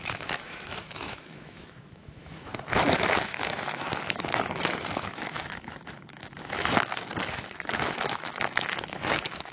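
Package wrapping being gripped and pulled at by hand, crinkling and rustling irregularly, with a quieter stretch about two seconds in.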